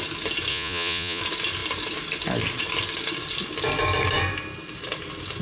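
Whole spices (mustard seeds, cumin seeds, curry leaves, fenugreek seeds and chillies) sizzling in very hot oil while being stirred in the pan, with scattered pops; this is the tempering stage of an Indian curry. The sizzle eases about five seconds in.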